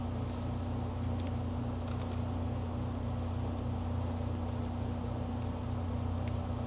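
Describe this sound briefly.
Steady low hum throughout, with a few faint clicks and taps as paper flowers and a wire stem are handled on a craft frame.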